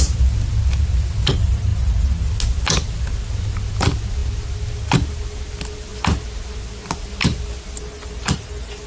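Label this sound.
slime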